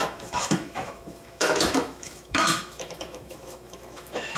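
A stainless steel blender jug being set into a countertop blender-cooker's base and its lid fitted: a series of short clattering knocks and clicks of metal and plastic, with no motor running yet.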